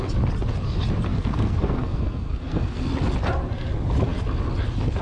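Mountain bike riding fast down dry dirt singletrack: wind buffeting the camera microphone over the rumble of the tyres, with frequent short knocks and rattles from the bike over bumps.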